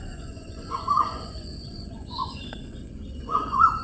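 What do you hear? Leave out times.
Several wild birds calling: many short, repeated calls at a middle pitch, with thinner high chirps among them over a steady high hiss.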